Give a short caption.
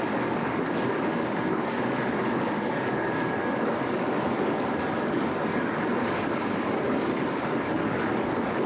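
MI79 electric multiple unit running at speed on RER line B, heard from inside the driver's cab.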